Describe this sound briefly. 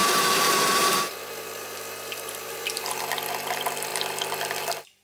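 Automatic bean-to-cup coffee machine making a coffee.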